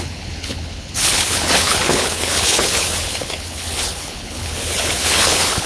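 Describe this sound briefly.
Clear plastic trash bags rustling and crinkling in several bursts as they are grabbed and pulled open, with a few small knocks and a low steady hum underneath.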